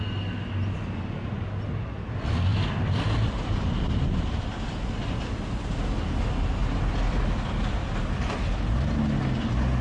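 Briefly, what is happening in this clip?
The 1,000 hp NICOLAS Tractomas heavy-haul tractor's diesel engine running as the truck drives over quarry gravel.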